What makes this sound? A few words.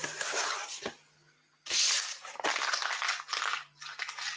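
packaging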